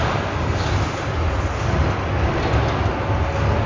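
Steady low background rumble with no speech, fairly faint.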